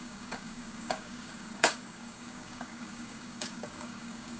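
Light, irregular clicks and taps of small clock parts being handled and pressed into place on a vintage Master Crafters fireplace clock, about five in all, the sharpest about two seconds in, over a low steady hum.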